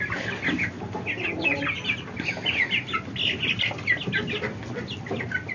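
A mixed flock of young chickens and ducklings feeding, with many short, high, falling peeps and chirps all through.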